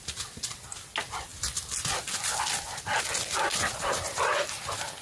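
Jindo dogs panting and snuffling at close range, with scattered short scuffs and clicks.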